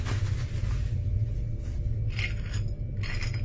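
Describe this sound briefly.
Bubble wrap and plastic packaging rustling and crackling in irregular bursts as bicycle rear-seat parts are unwrapped, with occasional clicks and clinks as the parts are handled. A steady low hum runs underneath.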